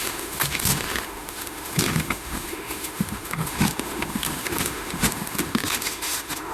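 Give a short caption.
Irregular knocks, clicks and crackles of handling and movement in dry brush, close to the microphone.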